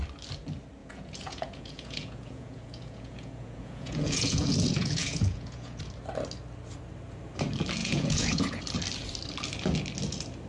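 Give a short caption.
A dog nosing and mouthing a hard orange toy ball on a hardwood floor, clattering and rattling in about four bursts with quieter pauses between.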